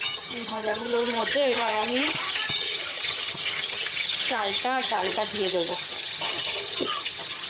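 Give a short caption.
Pumpkin and potato chunks sizzling in hot oil in a steel wok, with a steady hiss, while a metal spatula stirs them and clicks and scrapes against the pan a few times.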